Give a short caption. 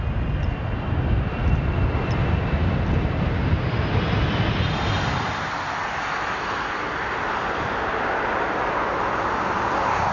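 Jet engines of large airliners landing, in a series of clips. It opens with a Boeing 777 rolling out after touchdown.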